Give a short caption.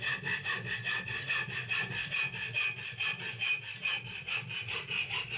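Hand hacksaw cutting through a metal part clamped in a bench vise.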